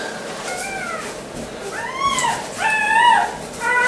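Newborn puppies crying: a series of short, high-pitched, arching mewing cries about once a second, faint at first and louder toward the middle and end.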